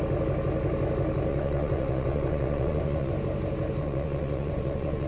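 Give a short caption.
2005 LLY Duramax V8 turbodiesel idling with a steady turbo whistle from its modified turbocharger, which has a billet compressor wheel and a 10-blade exhaust wheel, running through a straight-piped 4-inch exhaust.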